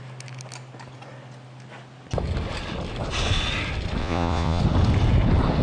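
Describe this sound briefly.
Wind rushing over the microphone as a mountain bike descends at speed.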